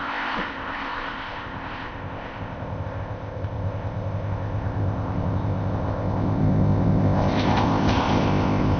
Soundscapes > Urban
Splott - Distance Scrambler Cars Bikes - Railway Street
fieldrecording, splott, wales